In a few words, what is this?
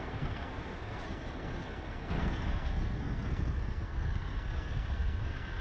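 wind and traffic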